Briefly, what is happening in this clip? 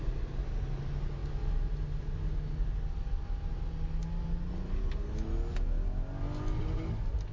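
Lexus GS300's turbocharged 2JZ-GE straight-six heard from inside the cabin while driving, with steady road rumble. The engine note climbs as the car accelerates, falls away.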